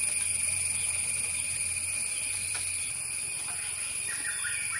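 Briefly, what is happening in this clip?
Steady, high-pitched drone of a forest insect chorus, jumping in loudness a few times.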